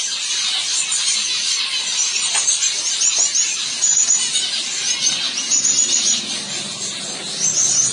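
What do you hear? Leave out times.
Caged Gouldian finches chirping: many short, high-pitched calls in quick clusters, overlapping from several birds.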